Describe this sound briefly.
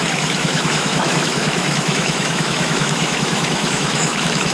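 Steady trickle of running water, an even hiss with no distinct splashes.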